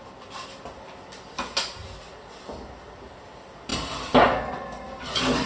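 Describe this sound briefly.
Wooden cutting board and wire cooling rack being handled on a wooden worktop.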